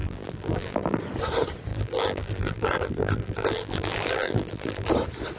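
Muffled rustling and scraping handling noise on a phone's microphone, with irregular soft knocks, as the phone is carried with its lens covered.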